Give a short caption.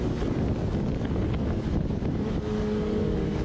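Kawasaki Ninja ZX-10R's inline-four engine pulling away from low revs.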